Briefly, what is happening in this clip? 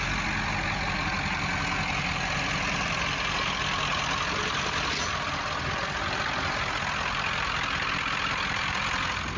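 Rollback tow truck's engine running steadily.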